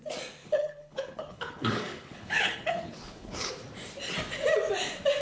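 Two women laughing in short bursts, with a few unworded voice sounds mixed in.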